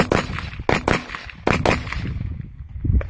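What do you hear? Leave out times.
Rifle fire from a Battle Rifle Company BR308, a 12.5-inch AR-10-style rifle in 7.62x51 NATO with a four-chamber muzzle brake. The shots come in quick pairs.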